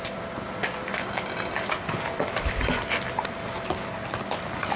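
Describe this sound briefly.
Scattered soft clicks and taps.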